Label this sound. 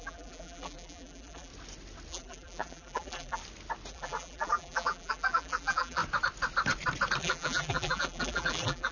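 footsteps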